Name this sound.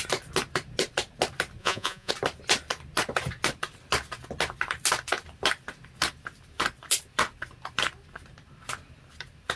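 dough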